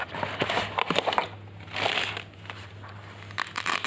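Cardboard packaging scraping and crinkling as a clamp meter in its fabric carry case is slid out of the box, with irregular clicks and crackles that bunch up near the end, over a steady low hum.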